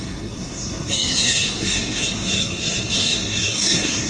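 Infant macaque squealing in a rapid run of high, arching calls that starts about a second in and keeps going, several calls a second, while it wrestles with another infant.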